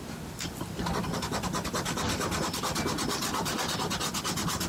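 A white crayon scribbling on a journal page coated with matte medium: faint, rapid back-and-forth scratchy strokes that start about half a second in and keep up a quick, even rhythm.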